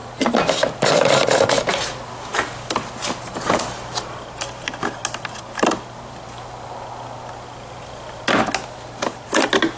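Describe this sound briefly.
Plastic clicks, knocks and rattles from parts of a Black & Decker thermal carafe coffee maker being handled: the carafe and its screw-on lid, and the brew basket. They come in four short bursts, over a low steady hum.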